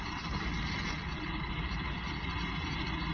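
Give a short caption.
Hansen GTR race car heard from inside the cockpit.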